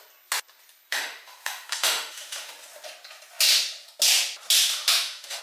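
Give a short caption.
Water from a kitchen tap running and splashing in short irregular bursts while the kitchen is cleaned up and things are rinsed.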